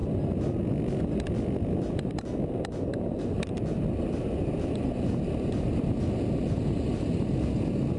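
Single-cylinder supermoto motorcycle ridden at speed on the road, recorded from the rider's helmet: a steady, loud engine-and-road rush, with a few sharp clicks around the middle.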